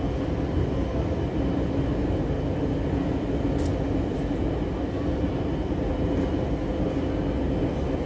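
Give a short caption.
Steady low rumble and hum of an underground railway station.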